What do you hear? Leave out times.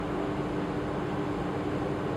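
Room tone: a faint steady hiss with a low, constant hum underneath, and no distinct sound events.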